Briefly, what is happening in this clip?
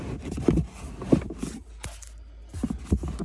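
Rubber insert being fitted into a side well of a car's rear trunk trim: irregular scraping with a series of dull knocks as it is pushed and worked into place.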